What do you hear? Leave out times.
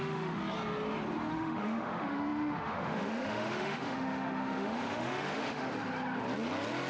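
Drift car's engine revving hard from inside the cabin, its pitch climbing and dropping again and again as the throttle is worked through the drift, with tyres screeching and a steady rush of tyre and wind noise.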